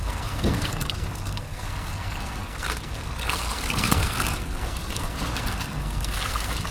North Sydney Wharf - Violent water lapping at the wharf
Recorded with a pair of DPA 4060s with Earthling Design custom preamps into an H6 handy recorder